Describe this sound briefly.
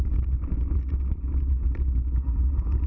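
Mountain bike rolling fast down a dirt and gravel trail, heard from a camera mounted on the bike: a loud, steady rumble of wind on the microphone and rolling tyres, with many small clicks and rattles from the bike.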